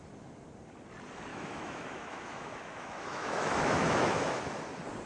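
Waves washing on a sandy beach, with wind on the microphone. The noise swells to its loudest about three and a half seconds in, then fades.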